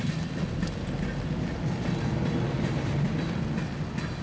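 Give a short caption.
Covered hopper cars of a freight grain train rolling past, steel wheels on the rails making a steady rumble with scattered faint clicks.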